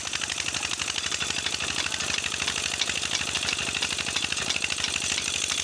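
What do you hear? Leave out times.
Old 16 HP single-cylinder diesel engine running steadily with a fast, even beat, driving a tube-well pump by a flat belt.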